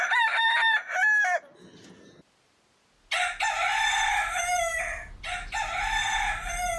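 A rooster crowing three times: a short call broken into syllables at the start, then two long calls that each drop in pitch at the end.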